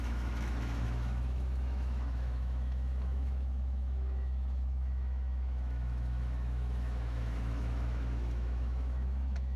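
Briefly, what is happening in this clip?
Skid loader engine running steadily as it carries straw bales in its bucket.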